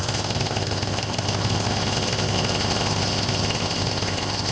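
Motorboat engine running steadily under way, a fast even chug that does not change, with a rushing hiss of wind and water over it.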